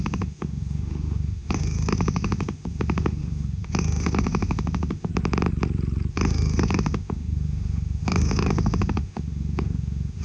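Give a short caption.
Domestic cat purring loudly and roughly, close up while being stroked on the head.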